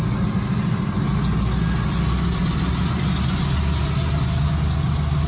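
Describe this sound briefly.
Diesel locomotive engines running with a steady low rumble.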